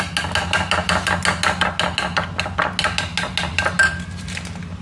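A metal spoon stirring a thick creamy sauce in a ceramic bowl, clinking against the bowl several times a second for about four seconds. The run ends with one louder, briefly ringing clink.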